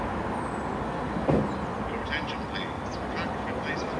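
Steady outdoor rushing noise with a single thump about one and a half seconds in, then a run of short, high bird chirps from about two seconds in.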